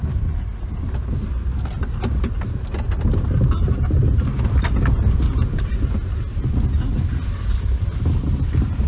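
Car cabin sound while driving slowly over a bumpy dirt track: a steady low rumble from the engine and tyres, with scattered clicks and knocks about one and a half to four and a half seconds in.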